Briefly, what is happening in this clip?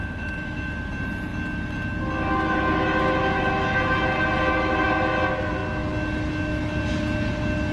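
GE C44-9W diesel locomotives' Nathan K3LA air horn blowing several blasts as the train approaches the crossing: a short one, a long one, a short one.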